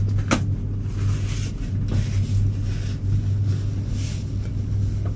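Soft scratchy rustling of a paper tissue being rubbed between the hands, over a steady low hum, with one sharp click about half a second in.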